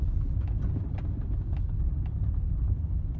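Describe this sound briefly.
Steady low road and engine rumble inside a vehicle's cab as it drives along a dirt track, with scattered light clicks and rattles throughout.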